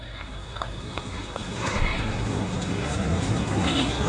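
A few light knocks about half a second apart, then street ambience with distant voices that slowly grows louder.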